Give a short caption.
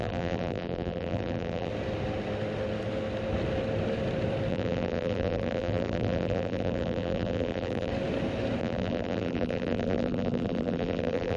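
Honda CG125's single-cylinder engine running at motorway speed under a heavy rush of wind and rain noise. The engine note dips and recovers a few times.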